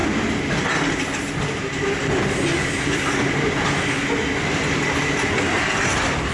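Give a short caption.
Container wagons of a freight train rolling past at speed: a steady rumble of wheels on rail, broken by several irregular sharp clacks and knocks as the wheels run over the track.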